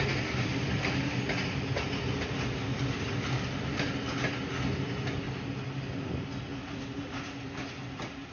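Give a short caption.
Passenger train rolling slowly through the station tracks, its wheels clicking over rail joints and points over a steady running rumble and low hum.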